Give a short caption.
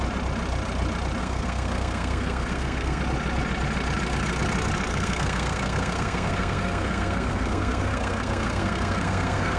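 Cummins V504 naturally aspirated V8 diesel of a 1982 Ford Cargo 1517 tractor unit idling steadily through a nearly straight-piped twin exhaust.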